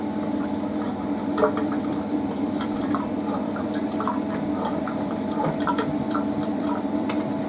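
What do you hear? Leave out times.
Reef aquarium running: water trickling and dripping into the overflow weir over a steady hum from the tank's pumps. Scattered light clicks come from hands handling the plastic light mount on the tank rim.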